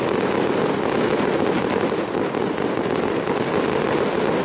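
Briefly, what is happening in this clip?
Fireworks display: a dense, continuous crackling and popping of many shells bursting at once.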